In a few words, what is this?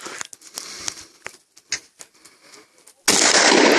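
rifle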